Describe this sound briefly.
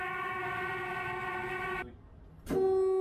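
Train horn sounding one long, steady blast as a mourning tribute to crash victims.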